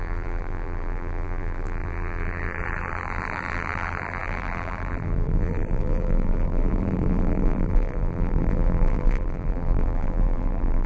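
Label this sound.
car engine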